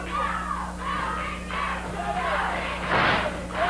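Wrestling audience shouting and calling out, many voices overlapping, with a short louder burst of noise about three seconds in.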